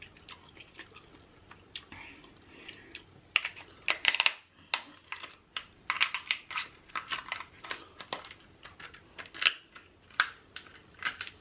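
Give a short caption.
Kitchen scissors cutting and cracking through a king crab leg's shell.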